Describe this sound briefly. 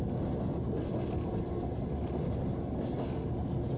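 Passenger train running on rails, heard from inside the carriage: a steady rumble with scattered wheel clicks over rail joints.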